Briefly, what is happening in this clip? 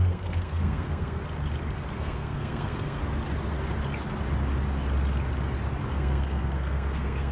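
Steady low rumble of wind and tyre noise on a bicycle-mounted camera while riding.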